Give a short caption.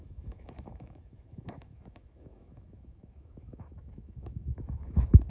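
Irregular crunching, snapping and rustling in dry leaf litter and brush, like someone moving through undergrowth on foot.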